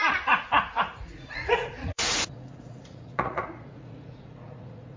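A run of short, yelping cries for about two seconds, cut off by a brief loud burst of noise, followed by a low steady hum.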